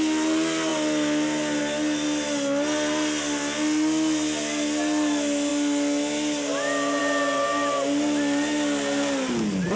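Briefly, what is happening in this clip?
Honda Fireblade's inline-four engine held at high revs through an aftermarket sport exhaust during a burnout, with the rear tyre spinning and hissing on the asphalt.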